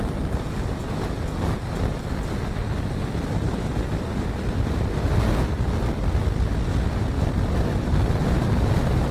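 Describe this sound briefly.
Heavy wind rush over the microphone on a motorcycle at road speed, with the Yamaha R3's parallel-twin engine running underneath.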